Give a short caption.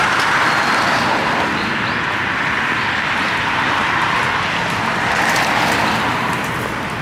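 Road traffic: cars passing along the road, their tyre noise swelling and fading away several times over a steady background hum.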